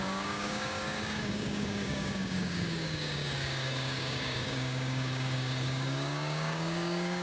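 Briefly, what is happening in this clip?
Kawasaki ZX-10R sport bike's inline-four engine running hard, its note rising and falling several times as the rider accelerates and slows through a run of bends, over constant wind rush.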